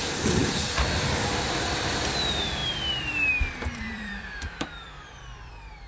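A vacuum cleaner running, then switched off about two seconds in, its motor whine falling steadily in pitch as it spins down. A few sharp knocks of handling near the end.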